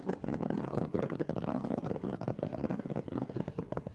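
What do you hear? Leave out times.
Massed small-arms fire.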